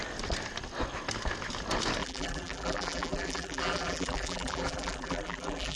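Downhill mountain bike rolling over a loose, rocky scree trail: tyres crunching on gravel and stones, with many quick rattling knocks from the bike over the rough ground.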